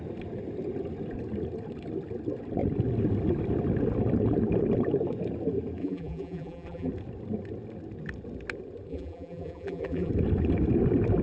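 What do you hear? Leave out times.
Underwater breathing through a snuba diver's regulator.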